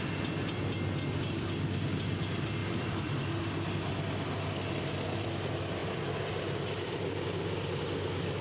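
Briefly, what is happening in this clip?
Union Pacific diesel-hauled freight train passing close by: the locomotives' engines run with a steady low drone over the noise of the cars' wheels rolling on the rails.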